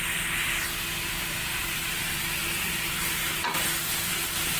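Cubed pork belly sizzling in a non-stick wok with no oil added, the fat only just beginning to render. A wooden spatula stirs the pieces, with one sharp knock against the pan about three and a half seconds in.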